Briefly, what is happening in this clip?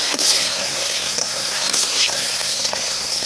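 Puris deep-frying in hot oil in a kadai: a steady sizzle as a wire skimmer turns and presses them.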